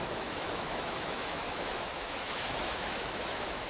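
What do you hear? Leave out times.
Ocean surf: waves breaking and washing in.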